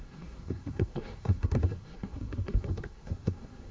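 Typing on a computer keyboard: a run of quick, irregular keystrokes.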